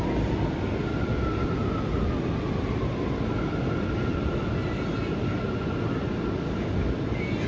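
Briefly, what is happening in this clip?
Bombardier R179 subway car running between stations: a steady rumble of wheels on rail, with a faint whine that drifts down and back up in pitch.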